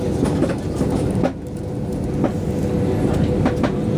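Airbus A320-200 taxiing, heard from inside the cabin: a steady rumble and hum, with several irregular knocks and thumps as the aircraft rolls along the taxiway.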